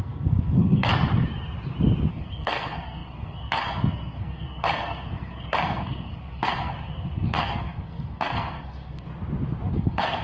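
Level crossing warning alarm sounding as the red lights flash: a sharp, struck ding with a short ringing tail, repeating about once a second.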